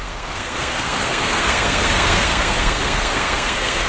soundmap: mettmann/ nrw
kleine fussgängerbrücke über den lebhaften mühlenbach bevor er in den mühlenteich mündet - stereofield recording märz 07, mittags
project: social ambiences/ - in & outdoor nearfield recordings